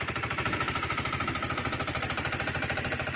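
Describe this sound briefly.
Small engine-driven water pump running steadily, its engine giving a rapid, even knocking as it draws water out of the pit through its suction hose.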